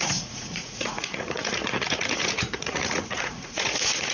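Metal mesh sieve shaken and tapped to sift flour, making a fast run of light rattling ticks. The ticks thin out briefly before about a second in, then run on thickly.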